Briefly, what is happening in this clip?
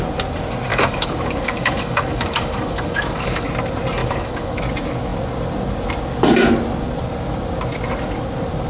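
Scattered small clicks and light knocks from hands working a large-capacitor circuit board loose from an air conditioner's metal control box.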